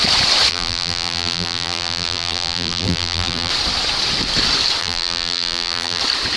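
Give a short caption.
Water rushing and hissing along the hull and wake of a small Virus Plus sailing trimaran going fast.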